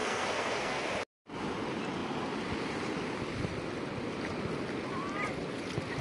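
Small waves washing onto a sandy beach, a steady surf rush, with wind on the microphone. The sound cuts out briefly about a second in, then the surf resumes.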